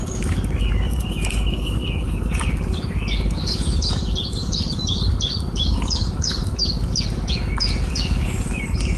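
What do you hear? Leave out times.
Several small songbirds chirping and singing, with fast repeated trills, over a steady low outdoor rumble.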